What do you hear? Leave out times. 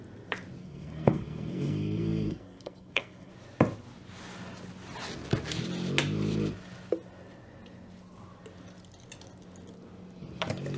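Acrylic paint squeezed out of a plastic squeeze bottle onto a canvas.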